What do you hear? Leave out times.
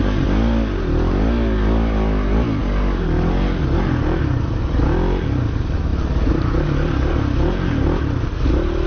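Trail motorcycle engine running under way, its pitch rising and falling again and again as the throttle is opened and closed.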